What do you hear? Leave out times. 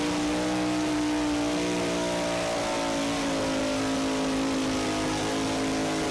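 Garden tractor engine revving up and held at high revs under load while pulling a weight-transfer sled.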